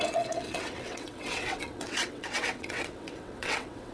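Stainless steel mesh strainer knocking and scraping against the rim of a steel mixer-grinder jar as boiled bottle gourd pieces are tipped in: several sharp metallic taps amid scraping.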